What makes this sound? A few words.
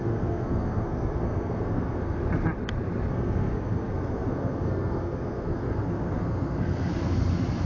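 air blower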